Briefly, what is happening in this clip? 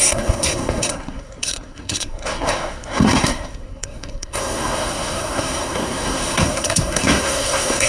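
Scattered clicks, knocks and rubbing from hand tools and seat fittings as the rear-seat bolts and trim are worked loose inside a car cabin.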